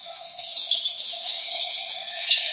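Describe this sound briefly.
Pieces of cooked egg sizzling and crackling in hot oil in a steel kadai as they are slid in one after another. The sizzle is loud.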